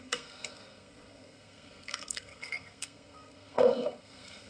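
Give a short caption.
Metal serving spoon scooping sauce from a glass baking dish and pouring it into a glass cup: light clinks of metal on glass and drips of liquid.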